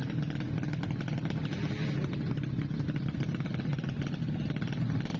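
A four-stroke underbone drag bike engine from the 200 cc class running steadily through a straight-through racing exhaust. The note is loud and holds at much the same pitch, without big revs.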